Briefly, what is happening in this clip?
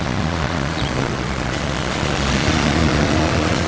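Road traffic noise.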